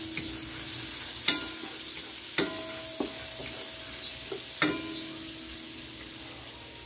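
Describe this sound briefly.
Shallots and garlic sizzling in a nonstick wok while a wooden spatula stirs and scrapes them. Sharp taps of the spatula against the wok leave the pan ringing briefly.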